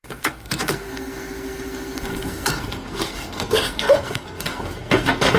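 McDonald's paper takeout bag rustling and crinkling as hands open it and dig inside, with a few sharp clicks near the start and a faint steady hum for a second or two.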